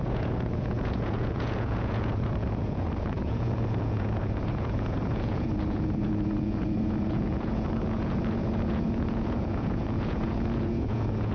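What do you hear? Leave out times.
Yamaha Tracer 9 GT's 890 cc inline three-cylinder engine running under way, heard from the rider's seat with wind noise on the microphone.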